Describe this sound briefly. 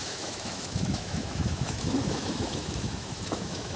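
Swimming-pool water splashing and churning as several swimmers kick along just under the surface after a group dive.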